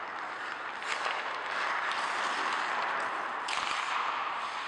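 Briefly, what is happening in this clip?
Ice hockey skate blades carving and scraping across the ice in long swells that come and go as the skater passes, with occasional sharp taps of the stick and puck.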